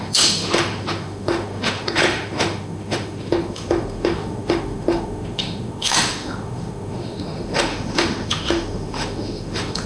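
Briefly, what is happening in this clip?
A person biting and chewing crisp raw cucumber.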